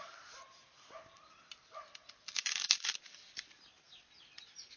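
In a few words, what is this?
rooster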